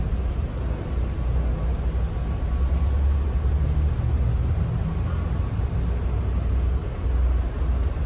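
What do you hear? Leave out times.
Slow-moving car traffic in a road tunnel: a steady, loud low rumble of engines and tyres, made boomy by the enclosed rock walls.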